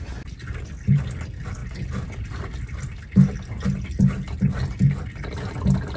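Diesel fuel draining from a John Deere tractor's fuel filter into a plastic gas can: a faint trickle with a run of irregular drips and small splashes.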